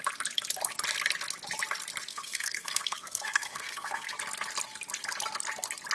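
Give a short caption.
Kitchen faucet running in a thin stream, the water splattering on a cat's head and into the sink.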